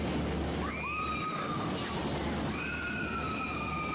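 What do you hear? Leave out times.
Riders screaming on a spinning caterpillar-type fairground ride.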